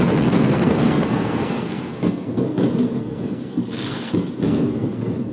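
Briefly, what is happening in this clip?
Fireworks going off, many at once: a dense run of bangs over steady crackling.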